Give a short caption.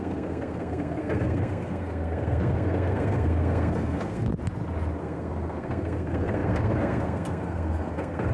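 Farm tractor's diesel engine running, heard from the driver's seat, swelling and easing several times as it is throttled while the tractor moves.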